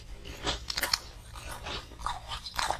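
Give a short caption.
Crunching bites and chewing of a block of moulded, coloured frozen ice close to the mouth, with brittle crackling between the bites.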